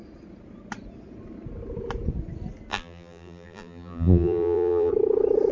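Sowangan kite hummer with a thick 0.20 mm mica reed, sounding faintly and unsteadily at first, then about three-quarters of the way in starting up as a loud, steady buzzing drone as the big kite catches the wind.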